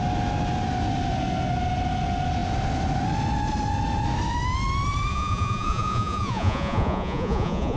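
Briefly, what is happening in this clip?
Motors and propellers of a 6S FPV racing quad (EMAX 2207 1700KV motors, Gemfan Hurricane props) whining over rushing wind noise.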